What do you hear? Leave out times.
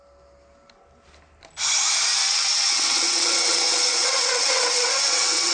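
Makita DPB184 18V cordless brushless sub-compact band saw cutting rusty steel angle iron, running with a steady high whine.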